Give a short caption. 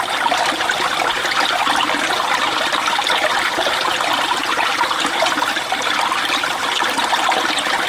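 A small shallow brook babbling steadily over pebbles, a continuous bright trickling and gurgling of water.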